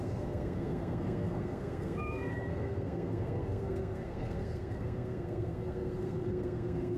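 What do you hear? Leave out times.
Keihan electric train running on the line.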